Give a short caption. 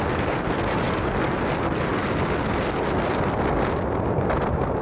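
Strong coastal wind buffeting a phone's microphone.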